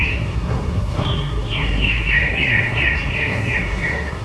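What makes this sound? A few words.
bird call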